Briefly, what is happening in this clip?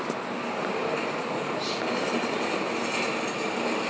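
Norfolk Southern intermodal freight train's cars rolling past: a steady rumble of steel wheels on rail, with scattered sharp clanks.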